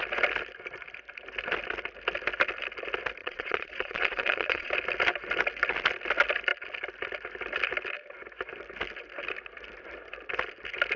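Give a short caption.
Mountain bike rolling downhill on a rough dirt forest track: continuous tyre noise with many rattles and knocks from the bike and camera mount as they jolt over the bumps.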